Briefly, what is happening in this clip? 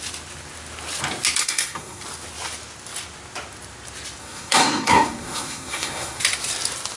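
Ratchet wrench with a 28 mm socket clicking in a short burst of quick ticks as the lower ball joint nut on a Dana axle steering knuckle is tightened.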